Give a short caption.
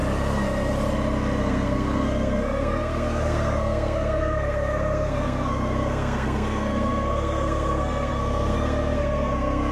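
Off-road vehicle's engine running steadily under load, its pitch rising and falling slowly with the revs.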